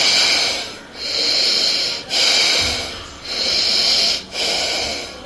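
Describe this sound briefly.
A man breathing forcefully in and out through the nose in bhastrika pranayama (bellows breath).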